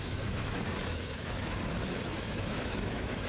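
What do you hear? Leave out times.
Freight train cars rolling past at a grade crossing: a steady rumble of wheels on rail with a repeated clatter of wheels over the joints.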